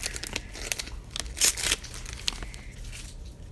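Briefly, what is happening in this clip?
Trading-card pack wrappers being torn open and crinkled.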